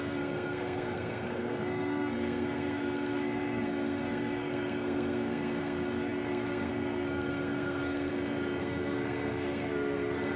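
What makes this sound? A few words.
backhoe loader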